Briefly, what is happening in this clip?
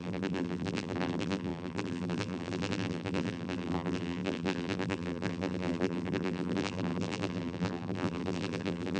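Escanaba & Lake Superior freight train's empty bulkhead log flatcars rolling past: a steady rumble of steel wheels on rail with irregular clicks and clanks over the joints.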